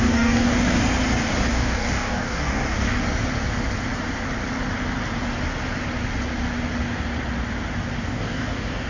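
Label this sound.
bus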